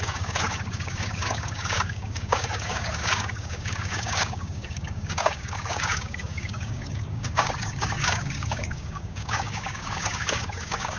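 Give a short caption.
A dried sand-cement bowl shape crumbled by hand into a tub of water: gritty crunching, with crumbs and chunks splashing into the water over and over.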